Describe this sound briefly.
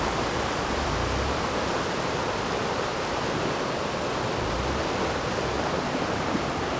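A shallow river rushing over boulders and small rapids: a steady, unbroken wash of running water.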